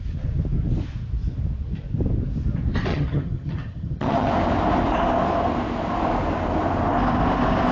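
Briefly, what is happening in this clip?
Irregular clanks and knocks of heavy tractor dual wheels being rolled and fitted.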